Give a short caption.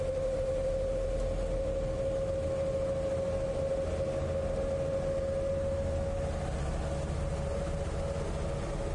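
Wolf-howl whistle exhaust (knalpot srigala) on a trailer truck's diesel engine, giving a steady howling tone over the engine's low rumble while the truck drives. The tone creeps slowly up in pitch.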